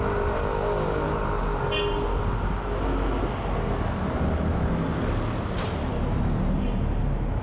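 City street traffic, with a steady low rumble of wind on the microphone as the bicycle moves. There is a brief high-pitched tone about two seconds in and a sharp click near six seconds.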